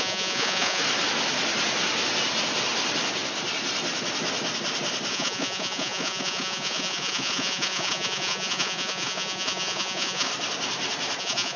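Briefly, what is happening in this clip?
Esterer HDSN frame saw (gang saw) line running steadily and loudly, its infeed conveyors and rollers moving a log into the saw frame.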